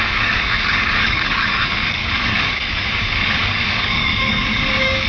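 Wind buffeting the microphone over surf washing against rocks, a steady rushing noise.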